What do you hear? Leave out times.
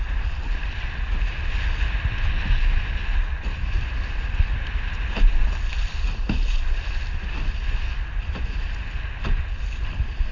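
Fireball racing dinghy under sail in choppy water: a steady wash of water rushing past the hull mixed with wind rumbling on the camera's microphone, broken by a few sharp knocks as the bow slaps into waves.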